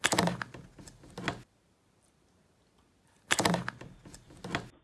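Clear plastic deli cup being handled: two bursts of clattering plastic knocks and scrapes, each lasting over a second, about three seconds apart.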